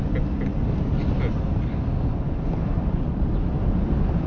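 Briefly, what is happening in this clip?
Tow truck running with a car hooked behind it: a steady low engine and road rumble.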